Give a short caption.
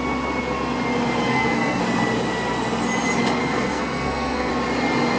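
Automated side-loader recycling truck running its hydraulics.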